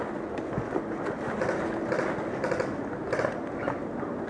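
Airsoft guns firing single shots: a handful of sharp clicks, unevenly spaced.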